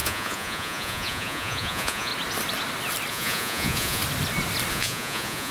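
Steady outdoor hiss with small birds chirping faintly, and one sharp click about five seconds in.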